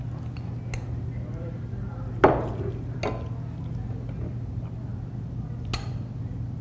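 Metal serving spoon and tongs knocking against a glass plate as food is dished out: four separate clinks, the loudest about two and a half seconds in, over a steady low hum.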